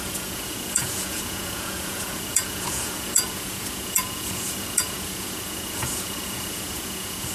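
Five light, sharp clicks at the fly-tying vise, spaced about a second apart and fading away after about five seconds, while fine silver wire ribbing is wrapped around a nymph's body.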